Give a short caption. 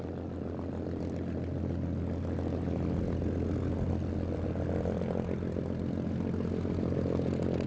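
Supermarine Spitfire Mk.XVIIIe's Rolls-Royce Griffon V12 running at low power while the fighter taxis, a steady low propeller-engine drone.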